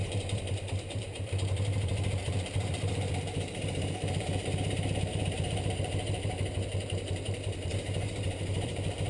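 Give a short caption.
BMW R75 air-cooled flat-twin motorcycle engine idling while each cylinder's spark plug is shorted out in turn, so that it runs briefly on one cylinder at a time. Comparing how much it bogs on each side is a check of whether the two carburettors are balanced.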